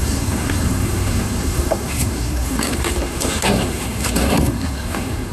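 Steady low outdoor rumble, with a cluster of knocks and plastic rattles about two and a half to four and a half seconds in as a plastic Sluggo jug is taken down from a shelf.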